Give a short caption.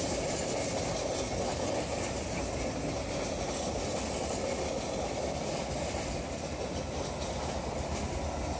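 A train horn gives a short toot.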